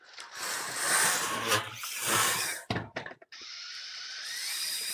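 Chomp the BattleBot's electric drive motors and gearing whirring under remote control, in several bursts as it moves and turns, then a steadier run with a whine rising in pitch near the end.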